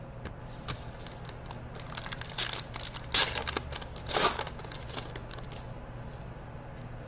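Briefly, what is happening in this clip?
Trading cards and a foil pack wrapper being handled on a table: scattered light clicks and rustles.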